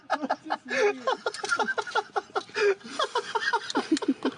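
Two men laughing, in quick repeated ha-ha pulses.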